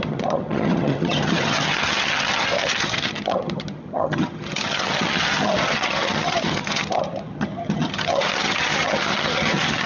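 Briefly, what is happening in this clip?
Fireworks display.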